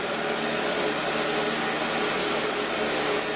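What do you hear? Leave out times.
Husqvarna 150BT leaf blower's two-stroke engine, freshly rebuilt with a new piston and cylinder, running at idle while its generic aftermarket carburettor is adjusted with a screwdriver.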